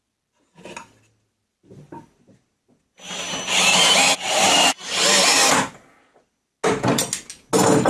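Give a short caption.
Cordless drill driving screws into plywood in several short runs.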